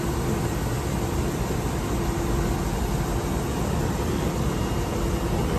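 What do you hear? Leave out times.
Steady mechanical hum and hiss of a CNC machine running in the shop, with a faint tone that comes and goes.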